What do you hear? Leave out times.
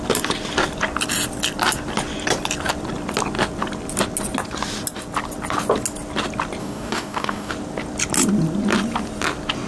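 A person chewing ramen noodles with chopped dill pickle close to the microphone: an irregular run of small wet mouth clicks and crunches, over a faint steady hum.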